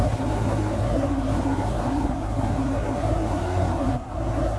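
Motorboat's outboard engine running steadily at towing speed, with water rushing in the churned wake behind it. The sound briefly dips about four seconds in.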